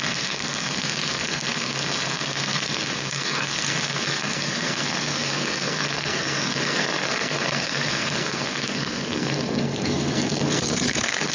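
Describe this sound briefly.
Rice and toppings in an earthenware hot pot (ttukbaegi) sizzling steadily, with a few faint ticks.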